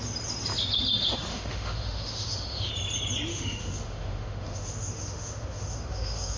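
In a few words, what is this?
bird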